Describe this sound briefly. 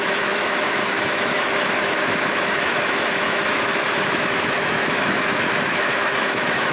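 Heavy diesel engines idling steadily: a Freightliner semi's 435 hp Detroit diesel along with a farm tractor's engine.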